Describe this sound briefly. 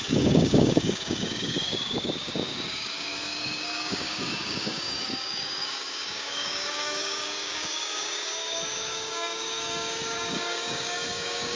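Radio-controlled helicopter on a test stand, its motor, gears and rotor head whining.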